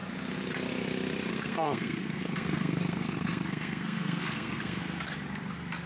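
A motor engine running steadily, swelling slightly about two and a half seconds in, with a few faint clicks over it.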